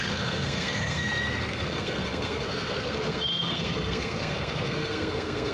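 Steady street traffic noise from passing vehicles, with a short high beep about three seconds in.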